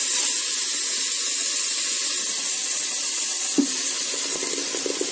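Onion paste frying in hot mustard oil in a pressure cooker, a steady sizzle as a spoon stirs it. Just before three and a half seconds in there is a knock, then tomato, chilli and ginger paste is poured in with a wet, uneven splatter and the sizzle eases.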